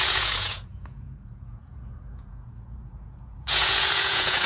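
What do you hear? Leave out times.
Saker mini cordless electric chainsaw running.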